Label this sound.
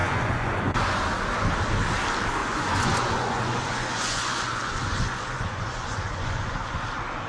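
airplane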